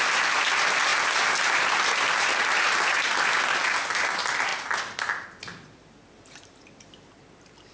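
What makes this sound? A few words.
applause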